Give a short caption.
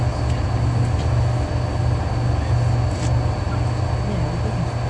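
Inside the cabin of a LiAZ-6213.22 articulated diesel bus under way: a steady low engine drone with road noise and a faint constant high whine.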